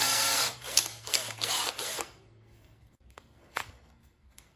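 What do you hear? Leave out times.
HiLDA 21V cordless drill's motor running in a few short trigger pulls, spinning up with a rising whine and stopping after each pull. Its 21V pack has a fault: it can't run the drill for long, because the BMS cuts the power under load. Handling knocks and clicks.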